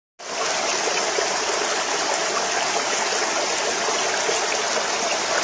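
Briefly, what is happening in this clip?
Small rocky mountain brook running and trickling over stones: a steady, even rush of water.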